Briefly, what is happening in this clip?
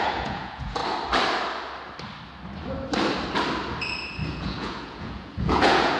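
Squash rally.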